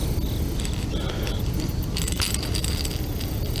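Light metallic clinking of steel fishing pliers against a topwater popper's treble hooks while the hooks are worked out of a pickerel's mouth, with one sharper click about two and a half seconds in.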